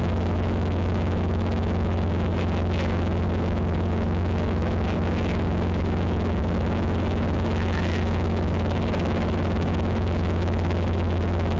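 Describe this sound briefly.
Steady drone of a small helicopter's engine and rotor heard from inside the cockpit in cruising flight, very loud and unchanging.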